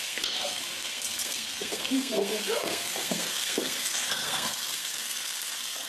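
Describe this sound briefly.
Sliced mushrooms, bell peppers and onions sizzling in oil in a frying pan while a wooden spatula stirs and scrapes them.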